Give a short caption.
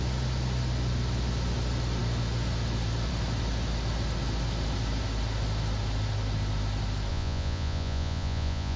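Van's RV-7's piston engine and propeller running steadily, heard inside the cockpit.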